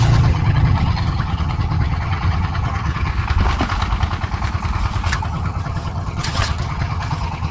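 Wind buffeting the microphone in a steady, fluttering rumble, with a few faint clicks and rustles from handling.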